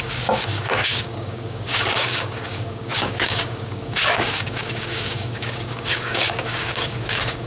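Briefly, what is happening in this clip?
A stack of paper journaling cards being leafed through by hand, each card slid off the pile with a short papery swish.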